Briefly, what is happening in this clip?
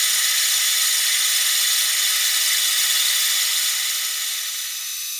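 Metal lathe turning a Morse taper on a steel bar.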